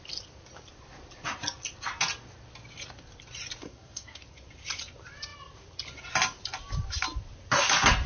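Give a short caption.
Close-up eating sounds from a shared fish-curry meal: wet chewing and lip smacks, with scattered light clicks of a spoon against a metal tray.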